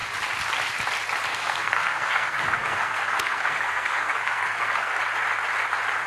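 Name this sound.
applause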